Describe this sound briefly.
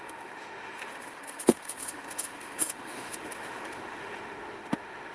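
Metal armature wire being bent and handled: scattered small clicks and scrapes.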